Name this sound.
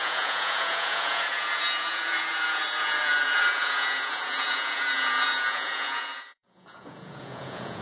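angle grinder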